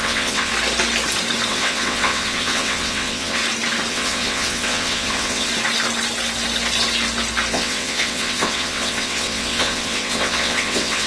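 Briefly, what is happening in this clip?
Pieces of red snapper shallow-frying in hot oil in a wok: a steady sizzle with many small crackles and pops as the fish is fried to golden brown.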